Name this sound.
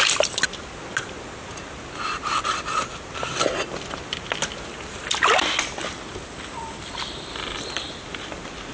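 fish washing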